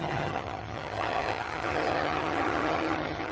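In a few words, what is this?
train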